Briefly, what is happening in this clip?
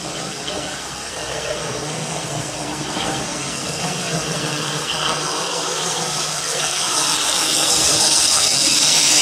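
HO-scale brass 0-6-0 steam locomotive model running on the track.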